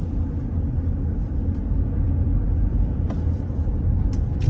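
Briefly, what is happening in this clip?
Steady low rumble of a car's engine and tyres heard from inside the cabin while driving slowly, with a few brief knocks or clicks.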